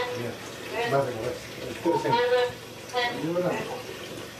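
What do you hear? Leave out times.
Clinks and knocks of containers and glassware at a bench sink, with water splashing, while liquid chemicals are measured out in a graduated cylinder. Voices talk throughout underneath.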